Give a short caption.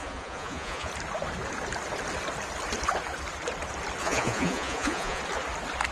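Calm sea water lapping and gurgling among concrete tetrapods at the waterline: a steady wash broken by small irregular splashes.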